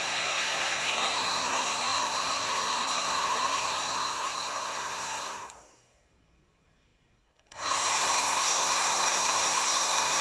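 A 1200-watt handheld hair dryer runs on its low setting with a steady whine. About five and a half seconds in it is switched off and winds down. After about a second and a half of quiet it is switched back on at high, louder and with a higher whine, and it is shut off again just before the end.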